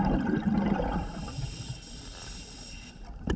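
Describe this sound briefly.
Scuba diver breathing through a regulator, heard underwater.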